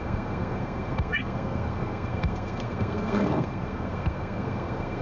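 Steady low vehicle rumble with a faint hum. A brief rising sound comes a little past halfway.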